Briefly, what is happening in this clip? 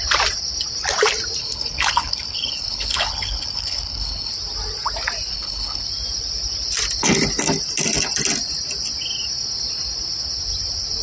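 A steady high insect chorus of crickets, with scattered splashes and knocks as a tilapia is hooked on a pole and brought in from the water.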